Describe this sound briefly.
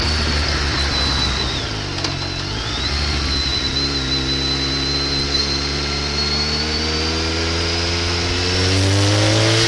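Motorcycle engine running under way, with heavy rumble from wind on the camera's front microphone.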